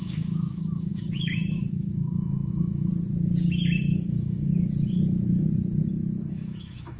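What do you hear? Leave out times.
Steady high-pitched insect drone of crickets.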